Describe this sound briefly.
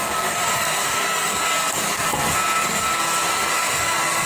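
Electric hand mixer running steadily at a constant whine, its twin wire beaters whisking a liquid egg, sugar and oil batter in a glass bowl, with a few light ticks along the way.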